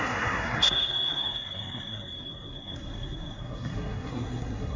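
A referee's whistle blown in one long, steady, high blast of about three seconds, starting about a second in, over the steady background noise of the gym.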